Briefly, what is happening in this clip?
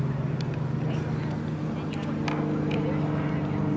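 A steady engine drone.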